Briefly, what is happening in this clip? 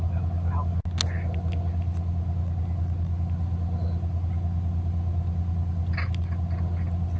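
A steady low rumble with faint distant voices.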